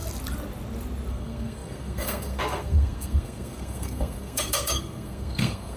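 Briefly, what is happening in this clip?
Hot ramen broth poured from a hammered aluminium pan into a ceramic bowl. Sharp metal-and-crockery clinks follow.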